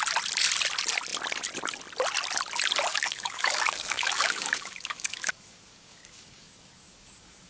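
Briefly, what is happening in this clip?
Large catfish flopping and thrashing in wet mud and shallow muddy water, a dense irregular sloshing and slapping of mud and water.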